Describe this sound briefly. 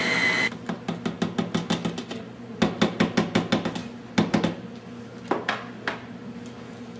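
Food processor motor running steadily with a high whine, mixing brown flax seeds into raw pizza-crust dough.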